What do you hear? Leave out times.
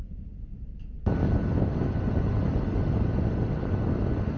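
Loud, steady running noise of a moving vehicle, a rumble with hiss across the range.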